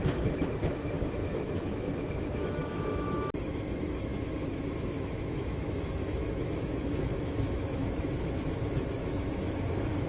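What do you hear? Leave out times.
An express train's wheels clattering over the rails, heard from an open coach door.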